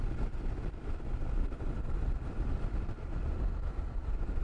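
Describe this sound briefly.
Honda NC750X's parallel-twin engine droning steadily at cruising speed, under a low, even rush of wind on the microphone.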